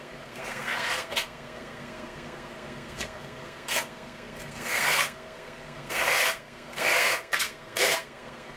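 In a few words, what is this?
trowel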